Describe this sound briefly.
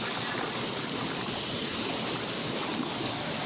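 Steady rushing of a shallow mountain stream running over rocks below a waterfall, an even unbroken noise.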